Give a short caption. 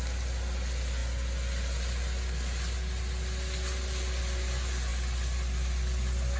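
Hitachi ZX110 excavator's diesel engine running steadily.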